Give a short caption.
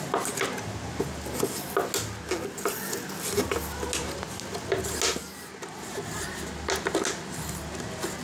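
Irregular sharp crackles and clicks from a thin plastic water bottle and a roll of tape being handled as tape is wound around the bottle's neck where it fits onto a blower fan's outlet.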